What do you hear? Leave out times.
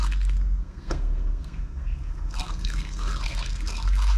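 Gasoline being poured into the fuel tank of a GX35-clone four-stroke grass cutter, trickling and dripping, with a steady low rumble underneath.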